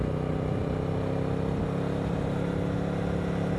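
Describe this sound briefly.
Triumph Speed Twin 900's parallel-twin engine running at highway speed, its pitch rising slowly as it pulls.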